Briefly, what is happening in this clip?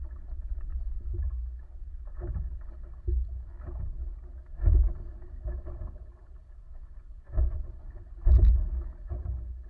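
Wooden wa'apa outrigger sailing canoe under way: wind rumbling on a mast-mounted microphone and water rushing along the hulls, with a faint steady hum. Irregular thumps come through.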